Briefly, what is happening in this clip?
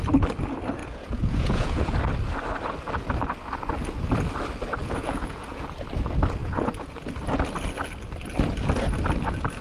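Specialized Turbo Levo electric mountain bike riding down a rough trail: tyres rolling over dirt and rock, with the frame and chain rattling at every bump and a low rumble of wind on the microphone.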